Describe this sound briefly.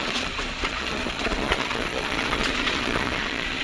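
Electric mountain bike riding fast over leaf-covered dirt singletrack: tyres rolling and crunching through dry leaves, with the bike rattling and many small clicks and knocks.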